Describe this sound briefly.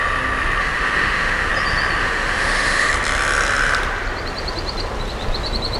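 Shallow river running over rocks, a steady rushing wash.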